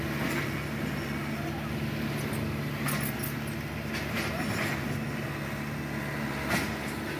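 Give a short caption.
SANY mini excavator's diesel engine running steadily while the machine digs up the road, with repeated metallic clanks and knocks from the bucket and tracks working on broken asphalt and stones.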